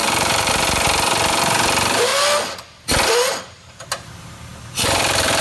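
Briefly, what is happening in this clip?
Pneumatic impact wrench hammering on a bolt.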